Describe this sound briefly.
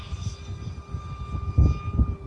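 Electric motor and propeller of a small home-built RC plane whining at a steady high pitch in flight, slowly fading as the plane flies away.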